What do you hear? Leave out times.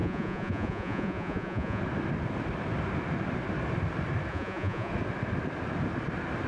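Steady rumble of a taxiing airliner's engines, with wind buffeting the microphone.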